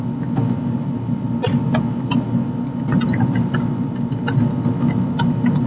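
Computer keyboard typing in short irregular runs of keystrokes, with a few backspace presses among them and one louder key strike about one and a half seconds in.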